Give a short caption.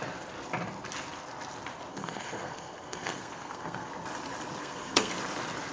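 Chicken chilli in a cornflour-thickened sauce sizzling in a non-stick wok as a plastic spatula stirs it, with a steady hiss and a few light knocks of the spatula against the pan.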